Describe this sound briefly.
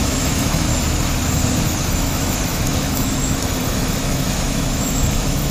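Heavy trucks running in slow traffic close by: a steady low engine rumble over road noise.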